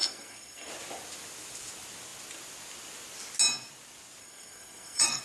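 Small metal parts clinking as a dial indicator and its stand are set against a disc brake rotor: a faint click near the start, light handling, then two sharp clinks with a brief metallic ring about a second and a half apart.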